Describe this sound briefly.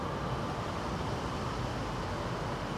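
Steady outdoor background hiss.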